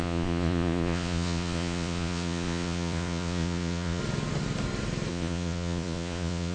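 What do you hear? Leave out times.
An engine running steadily at a constant speed.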